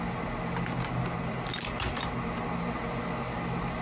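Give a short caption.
Keychron K8 Pro mechanical keyboard's keys clacking in short, irregular clusters of a few strokes each.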